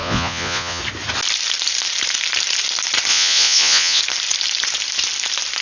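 Bacon sizzling on a flat-top griddle, a steady hiss with many sharp crackling pops, starting suddenly about one and a half seconds in.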